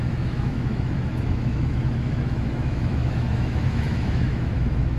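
A bus's engine idling steadily at a stop, a continuous low hum with the doors open.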